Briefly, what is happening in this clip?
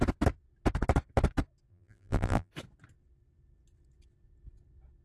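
Small metal parts and hand tools clicking and clinking against each other and the bench as they are handled.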